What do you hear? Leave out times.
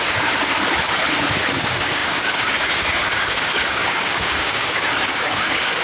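Steady rain falling: an even hiss with a few scattered small ticks of drops.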